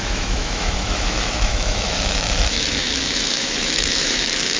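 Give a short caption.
Race cars running around the track under caution, heard at a distance as a steady rushing noise.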